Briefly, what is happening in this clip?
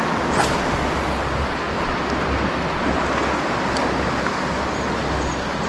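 Steady rushing of wind and water around a small boat, with wind buffeting the microphone in low gusts and a few faint clicks.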